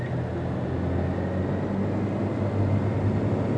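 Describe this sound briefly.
Motorcycle engine and wind noise while riding.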